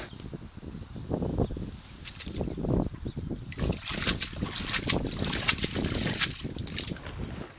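Wind buffeting the microphone with a gusty low rumble, and in the middle stretch quick scratchy strokes of a stiff deck brush scrubbing the yacht's deck.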